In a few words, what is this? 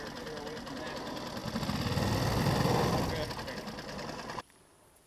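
outboard motor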